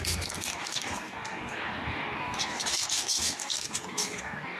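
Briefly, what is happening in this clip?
Steady low rumble of distant city traffic.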